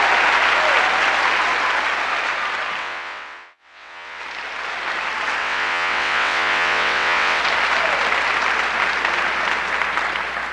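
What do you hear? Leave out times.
Large audience applauding in a concert hall.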